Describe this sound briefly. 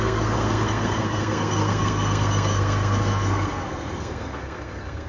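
Tractor diesel engine running steadily while driving, heard from the driver's seat.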